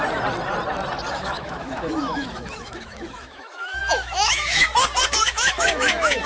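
A large crowd of spectators chattering and calling out; about four seconds in, loud laughter takes over, with many quick high shrieks.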